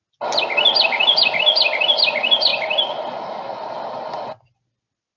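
Carolina wren singing a fast, rolling run of about seven repeated whistled phrases ("germany, germany, germany") over a steady rushing background noise. It starts about half a second in and cuts off suddenly about four seconds later.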